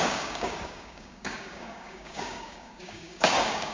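Badminton rackets striking a shuttlecock in a fast doubles rally: four sharp hits about a second apart, the hardest an overhead smash at the start and another about three and a half seconds in. Each hit rings on in the echo of a large hall with sheet-metal walls.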